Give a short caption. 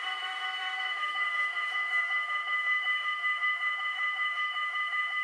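A car passes the level crossing.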